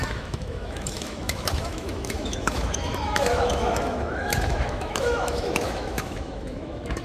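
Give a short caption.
Badminton play on an indoor wooden court: rackets striking the shuttlecock and players' shoes hitting and scuffing the floor, heard as many short, sharp clicks and knocks scattered throughout, over a background of voices in the hall.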